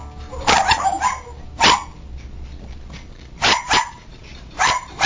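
Shetland sheepdogs barking in short, sharp barks, in quick clusters with a lull about two to three seconds in.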